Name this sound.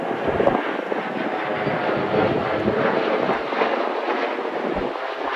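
jet aircraft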